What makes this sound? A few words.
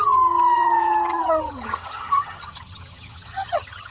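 dog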